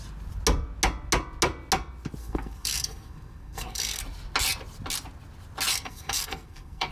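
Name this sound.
ratchet wrench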